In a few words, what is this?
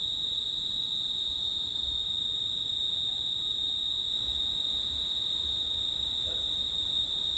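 cricket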